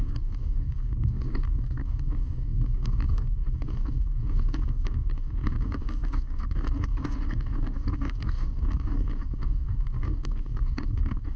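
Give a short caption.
Chevrolet Colorado ZR2 pickup driving steadily on a gravel dirt road, heard from inside the cab: a constant low rumble of tyres and drivetrain with many small gravel ticks.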